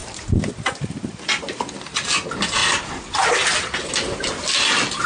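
Hand net sweeping and splashing through shallow muddy water in repeated scoops, growing louder toward the end; a dull thump about half a second in.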